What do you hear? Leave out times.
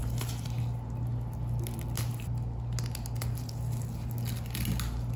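Hard gel candle wax being torn apart by latex-gloved hands: irregular squishy tearing and crinkling, with pieces clicking against a plastic container, over a steady low hum.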